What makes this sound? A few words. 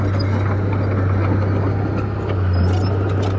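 diesel engine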